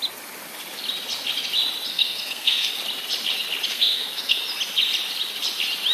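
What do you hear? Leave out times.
Songbirds singing long, varied songs of chattering runs and quick downward-sweeping whistled phrases.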